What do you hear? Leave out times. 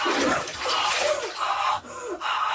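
A person's sharp, nervous breaths and gasps with several short falling cries, bracing before stepping into ice-cold bathwater.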